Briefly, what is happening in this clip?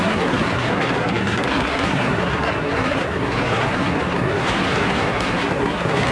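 Loud, steady wind rushing over the microphone as it is carried along a road.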